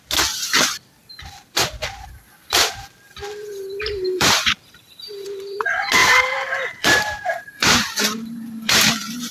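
Sharp cracking strikes of a long wooden pole hitting tree branches, about one a second, with short whining animal cries between some of them.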